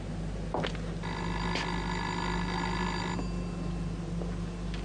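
A faint electric bell rings once for about two seconds, starting a little over a second in, with a couple of light clicks before it.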